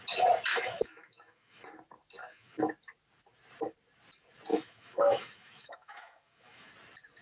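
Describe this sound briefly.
Sticks of firewood clattering and knocking as they are handled and fed into a wood fire under a rice pot: a dense run of clicks and knocks.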